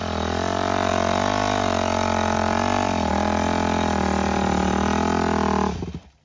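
Yamaha dirt bike's single-cylinder engine revving hard and held high, its pitch wavering a little, then cutting off suddenly about six seconds in.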